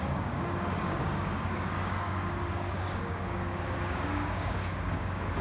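Steady background noise in an auto repair shop: a constant low hum under an even rushing sound, with no distinct knocks or tool strokes.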